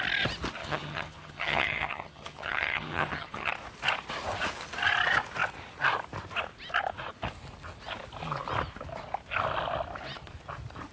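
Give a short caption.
Male guanacos fighting, giving many short, harsh, high-pitched calls one after another, with sharp clicks among them.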